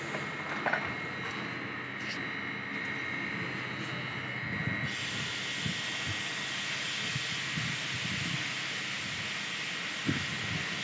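Steady hiss of workshop machinery with a thin high whine, turning brighter and louder about four and a half seconds in. A few short knocks stand out, one about half a second in and one near the end.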